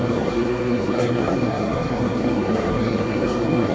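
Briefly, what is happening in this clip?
Cuisinart DCC-450BK drip coffee maker brewing.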